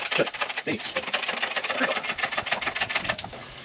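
Fast run of metallic clicks from the engine hoist's load leveler being cranked to tilt the chained engine level, with a couple of short squeaks in the first second; the clicking stops about three and a half seconds in.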